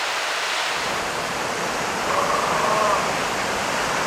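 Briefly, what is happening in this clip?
Steady surf washing over rocks.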